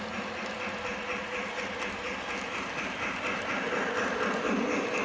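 Lionel LionChief Union Pacific Flyer O-gauge toy train running on its track as its freight cars pass close by: a quick, even rattle of wheels on the rails over a steady motor hum.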